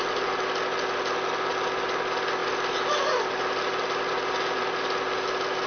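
Home-movie film projector running steadily, its motor and film transport giving a constant mechanical hum.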